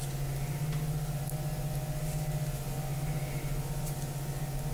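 A steady low hum with a fainter, higher steady tone above it, and a few faint clicks as small parts are handled: the metal drive key being fitted into a rubber outboard water-pump impeller.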